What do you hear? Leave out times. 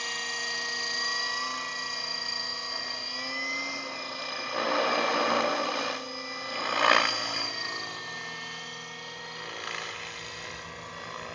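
Align T-Rex 600 radio-controlled helicopter whining at a steady pitch.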